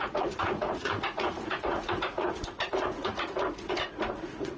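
Hand-pumped hydraulic shop press being worked to squeeze a toroidal transformer core: a fast run of clicks, about five or six a second, from the pump handle's strokes. The clicks fade out near the end as the pumping stops.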